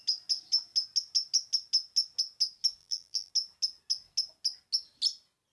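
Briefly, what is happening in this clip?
Female lovebird calling for a mate. A few separate sharp, high chirps come first.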